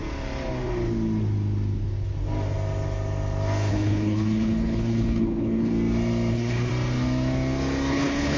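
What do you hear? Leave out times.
Race car engine at full throttle, the pitch climbing through the gears with a brief break at each upshift.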